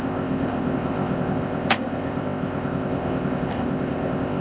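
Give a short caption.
Steady cabin noise of an Airbus A380 heard over the wing: the Rolls-Royce Trent 900 turbofans running and air rushing past the fuselage, with a constant low hum and a few faint ticks.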